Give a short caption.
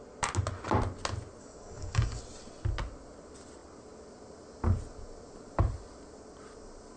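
Objects being handled and set down on a desk: a series of sharp clicks and knocks.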